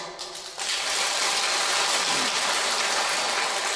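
Applause from a seated audience: many hands clapping in an even, steady wash that starts about a second in.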